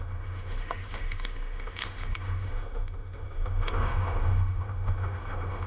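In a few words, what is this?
car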